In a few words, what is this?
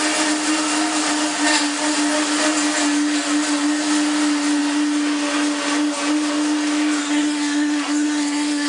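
electric motor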